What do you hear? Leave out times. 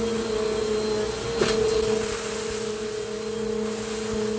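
Bissell PowerForce upright vacuum cleaner running on medium-pile carpet.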